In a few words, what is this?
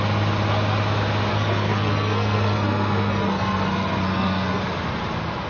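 hum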